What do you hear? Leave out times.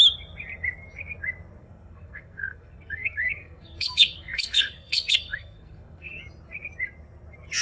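Male Jerdon's leafbird giving its breeding call.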